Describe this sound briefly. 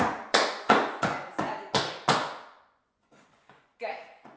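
Tap shoes striking a wooden tap board in a fast, continuous run of sharp clicks: riffs, heel drops and toe drops of a rhythm-turn combination.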